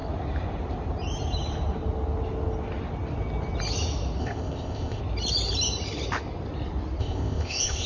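Birds calling in short clusters of high chirps, about four times, over a steady low rumble.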